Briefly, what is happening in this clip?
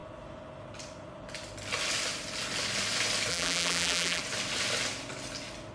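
Paddy rice grain poured into a large plastic bottle.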